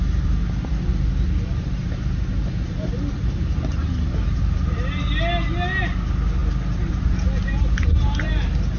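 Ambience of a cricket field: a steady low rumble, with faint distant players' voices calling out around the middle and one sharp knock about seven and a half seconds in.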